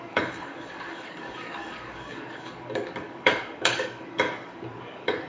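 Spoon stirring a thick gravy in a stainless steel pot, with a series of irregular sharp clinks as it knocks against the pot's sides and rim.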